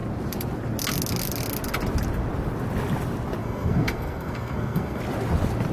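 Wind rumbling on the microphone aboard a small boat at sea, with a few sharp clicks and a short hiss about a second in.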